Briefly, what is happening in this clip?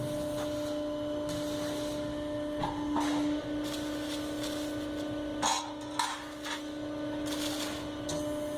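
CNC press brake running with a steady hum, with sheet-metal parts knocking and clanking against the machine now and then as they are fed in and bent.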